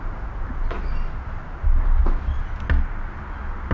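Footsteps of someone walking into a room: a few sharp knocks and clicks, the loudest about three seconds in, over a low rumble.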